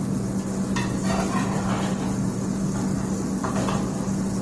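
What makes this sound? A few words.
knife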